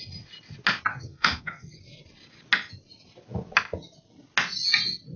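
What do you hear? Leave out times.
Chalk writing on a chalkboard: sharp irregular taps as the chalk strikes the board, with short scratchy strokes between them.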